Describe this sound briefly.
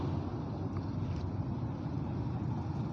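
Steady street noise of road traffic, with vehicle engines running.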